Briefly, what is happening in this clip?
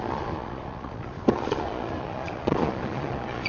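Tennis ball struck by rackets during a hard-court rally.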